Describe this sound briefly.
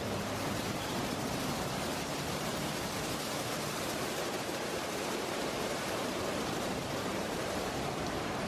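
Ryko SoftGloss MAXX rollover car wash at work.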